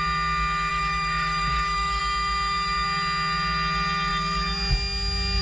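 Router running at speed, its Wealden Tools spiral chip-limiting finishing rougher bit cutting a half lap in wood: a steady high whine with many tones over a low rumble of cutting, with a sharp knock about four and a half seconds in after which the low rumble changes.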